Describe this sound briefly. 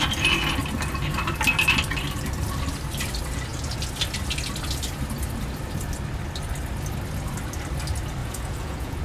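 Water running from a laboratory sink faucet into the sink while glassware is rinsed.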